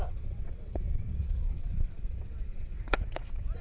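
A cricket bat striking the ball once, a single sharp crack about three seconds in, over a steady low rumble of wind on the microphone.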